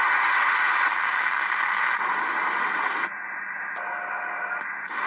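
Ham International Jumbo CB transceiver's speaker hissing with open-channel static, the hiss stepping down and back up as the channel selector is turned from channel to channel. In a quieter stretch past the middle, a faint steady tone sounds for under a second.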